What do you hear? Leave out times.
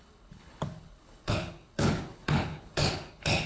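Carving axe chopping into a green alder spoon blank held on a wooden chopping block.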